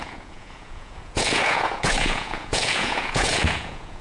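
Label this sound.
gunshot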